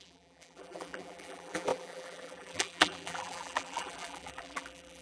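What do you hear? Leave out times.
Skateboard on concrete: a few sharp board clacks and impacts.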